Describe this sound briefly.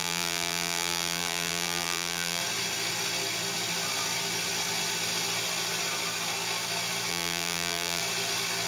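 PM-30 milling machine's spindle running while a carbide four-flute end mill cuts dry through the cast iron slide, a steady cutting noise with no let-up.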